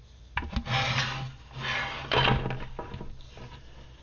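Large plastic bucket being tipped onto its side and shifted across a tabletop: two stretches of scraping and rubbing, with one sharp knock a little past two seconds in.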